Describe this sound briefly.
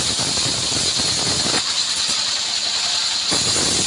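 Vertical band sawmill with a steady high whine from the running blade, sawing a mahogany log.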